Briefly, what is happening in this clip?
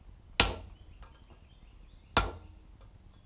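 Blacksmith's hand hammer striking a handled, radiused punch on the hot jaw of a tong blank over an anvil, sinking a round gripping groove into the jaw.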